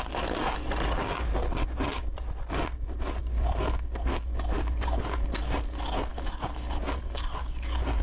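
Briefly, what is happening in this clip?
Shaved ice being bitten and chewed close to the microphone.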